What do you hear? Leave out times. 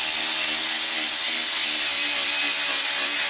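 Small electric angle grinder with a sanding disc running under load, grinding paint and body filler back off a rusty steel sill. Its motor whine wavers steadily as the disc is pressed on.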